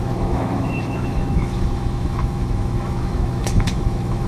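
An engine idling steadily with an even, low drone. A couple of short, sharp clicks come near the end.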